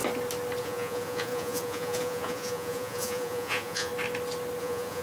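A few light metallic clicks and taps from work on a bicycle brake cable, the loudest about a quarter second in and another about four seconds in, over a steady faint high hum.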